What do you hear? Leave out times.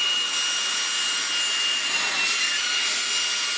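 Xiaomi Dreame XR cordless handheld vacuum cleaner with its small brush head pressed onto a pillow.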